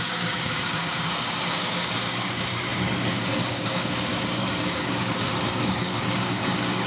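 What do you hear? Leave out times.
Electric açaí pulping machine running steadily, its small motor spinning the part inside the drum that separates the pulp from the seeds. A constant low hum under an even whirring noise.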